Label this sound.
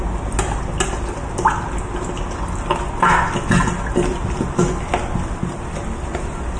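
liquid pouring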